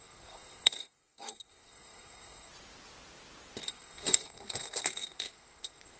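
Small beads clinking against a glass bead dish as they are picked through: two sharp clinks about a second in, then a quick run of light, ringing clinks from about four seconds in to about five and a half.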